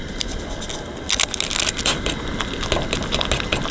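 A fork clicking and scraping in a steel saucepan as a block of instant noodles is broken up and stirred in water, with sharp crackles from about a second in.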